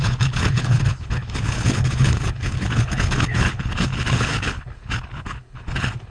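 Wind buffeting the camera's microphone: a loud, gusty rumble that eases near the end.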